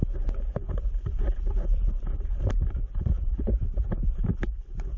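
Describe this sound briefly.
Volcanic steam vent in a glacier ice cave, rushing with a steady low rumble and scattered irregular pops and crackles.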